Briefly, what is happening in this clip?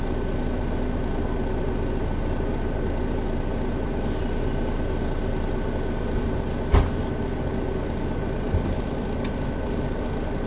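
Setra S 415 NF city bus's diesel engine idling with a steady low rumble.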